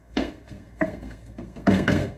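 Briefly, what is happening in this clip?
Cookware handled at the stove.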